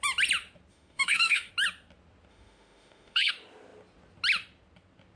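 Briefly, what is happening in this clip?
Squeaky dog toy squeezed by hand again and again, each squeeze giving a short high squeak that bends in pitch.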